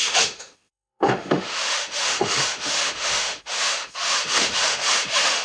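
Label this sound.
hand plane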